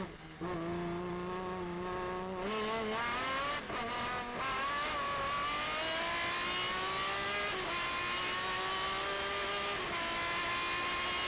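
Breda BMW hillclimb sports-prototype engine heard on board. It holds low, steady revs at first, then accelerates hard with its pitch rising, dipping briefly at several upshifts before climbing again.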